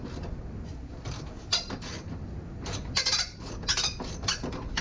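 Irregular metallic clanks and scrapes, about a dozen in a few seconds, as thin truck sheet metal is pried and bent with hand tools to gain clearance around the wiper motor.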